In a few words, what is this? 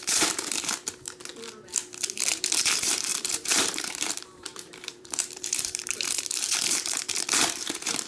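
foil wrapper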